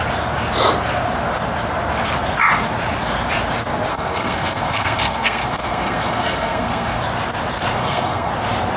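Pit bulls playing at a rope, with a short bark about half a second in and a louder one about two and a half seconds in, over a steady background hiss.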